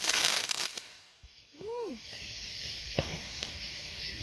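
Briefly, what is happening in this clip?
Ground firework going off.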